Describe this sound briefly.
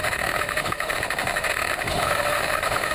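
A truck engine idling steadily, heard close up from inside the engine bay.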